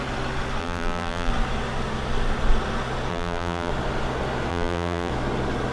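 Pickup truck driving along a dirt track towing an empty flatbed trailer, heard from the cab: a steady low engine hum under rolling tire and road noise.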